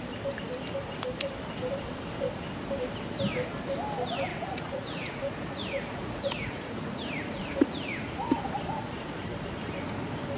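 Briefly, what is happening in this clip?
Birds calling outdoors.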